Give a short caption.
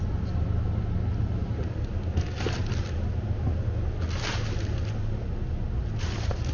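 Steady low machinery hum of a meat-processing plant, with several short rustles of a plastic box liner being handled.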